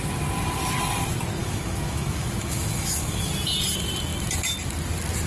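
Steady low rumble of road traffic and street bustle, with a few short metal clinks and scrapes from the stall's utensils around the middle.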